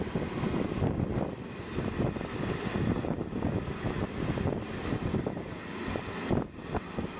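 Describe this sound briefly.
Ore train hopper wagons passing close by on the next track, their wheels clattering and knocking over the rail joints, heard from an open train window.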